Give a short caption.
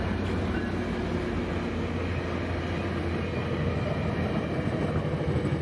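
Diesel-hauled train approaching over a grade crossing.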